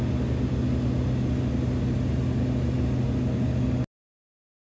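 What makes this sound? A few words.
propeller plane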